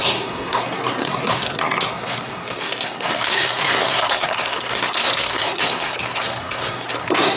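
Irregular rustling, crinkling and light clicks of things being handled, with sharper bursts about three and a half seconds in and again near the end.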